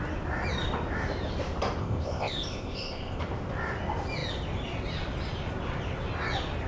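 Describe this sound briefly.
Many short bird chirps and calls scattered throughout, over a light outdoor background.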